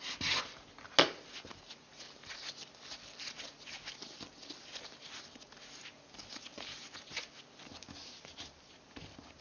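A plastic dough scraper cuts through soft bread dough and knocks once, sharply, on the wooden cutting board about a second in. Then come many small soft pats and squishes as hands round the dough pieces into balls on the board.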